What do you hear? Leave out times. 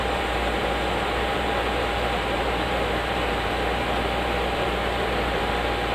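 Hot air rework station blowing from its handheld nozzle onto a graphics card's circuit board to heat its components: a steady rush of air with a constant whine running through it.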